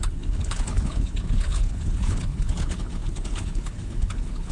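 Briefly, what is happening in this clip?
Cabin noise inside a four-wheel-drive vehicle driving over a rough dirt road: a steady low rumble of engine and tyres with frequent knocks and rattles from the bumps.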